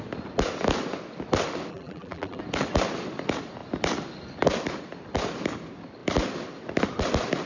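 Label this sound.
fireworks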